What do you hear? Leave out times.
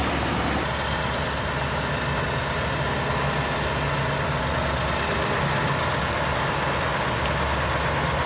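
Claas Jaguar 860 self-propelled forage harvester running under load as it chops maize for silage, a steady heavy engine drone.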